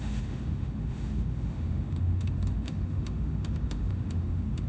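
Light, irregular metallic clicks and taps from handling a rifle's small trigger parts and tools, about a dozen in the second half, over a faint low hum.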